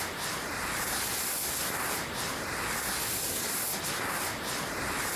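Sparkler fizzing: a steady hiss of burning sparks with small surges.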